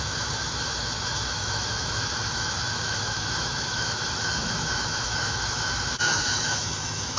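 Power drill with a 13/64 bit running steadily with a whine as it drills into a skateboard truck baseplate clamped in a vise, boring the pilot hole for a 1/4-20 tap. It gets briefly louder near the end and then stops suddenly.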